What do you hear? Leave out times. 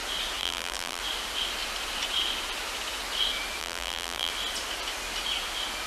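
Outdoor ambience at a summer bird feeder.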